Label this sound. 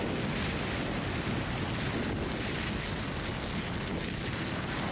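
wind noise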